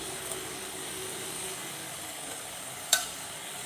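Chopped onion, tomato and garlic frying in oil in a pressure-cooker pan, a steady sizzle, with one sharp knock about three seconds in.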